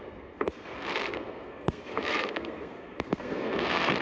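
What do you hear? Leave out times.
Fireworks going off.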